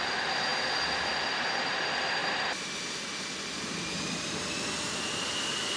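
F/A-18 Super Hornet's jet engines running with a steady high whine. About three seconds in the sound changes abruptly, and the whine then rises slowly in pitch as the engines spool up on the catapult before launch.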